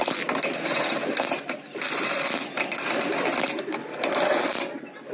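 Impact wrench hammering in several short bursts as it runs wheel nuts tight, stopping about four and a half seconds in.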